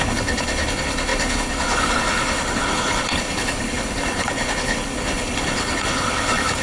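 Vintage United pot-metal electric mantel clock running quietly: a faint steady hum with light, rapid ticking. A few sharp clicks, the loudest about three seconds in, with smaller ones about four and a half and six seconds in.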